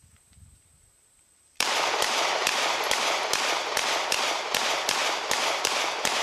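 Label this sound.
pistol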